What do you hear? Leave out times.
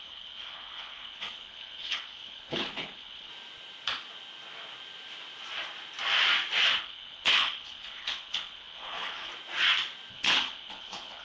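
Tech Deck fingerboard being flicked and landed on a cardboard-covered table: irregular sharp plastic clacks of the deck and wheels hitting the surface.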